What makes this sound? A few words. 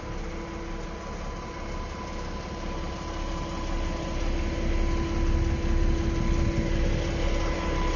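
truck engine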